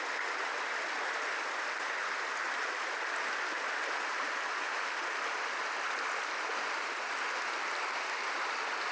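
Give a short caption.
Shallow rocky river rushing over riffles and small rapids, a steady, unbroken rush of water.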